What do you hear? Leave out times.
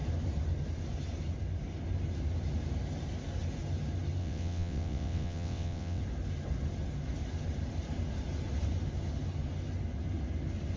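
Steady low rumble of a bus's engine and tyre noise, heard from inside the cab while it cruises along a highway.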